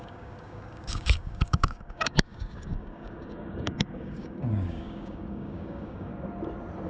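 Handling noise right at the microphone: a quick run of sharp knocks and scrapes from about one to four seconds in, as a hand works the camera and its mount on a kayak.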